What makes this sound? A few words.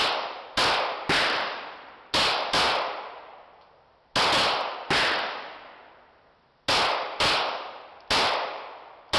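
pistol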